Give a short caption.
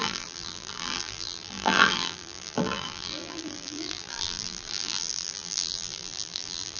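Spice-coated beef cubes sizzling on a tawa: a steady frying hiss.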